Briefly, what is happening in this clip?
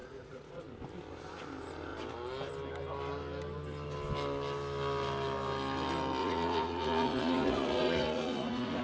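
Electric motor and propeller of an Airfield T-28 radio-controlled model plane running on the ground.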